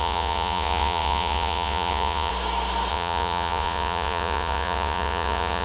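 Steady machine hum with a faint high tone held level throughout, such as a small cooling fan or a power supply running.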